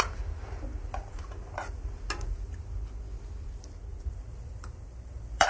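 Spoons and cutlery clinking against dishes at a family meal: a handful of short, irregular clinks, the loudest near the end, over a steady low hum.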